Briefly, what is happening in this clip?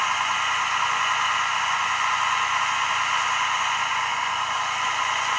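Steady static-like hiss.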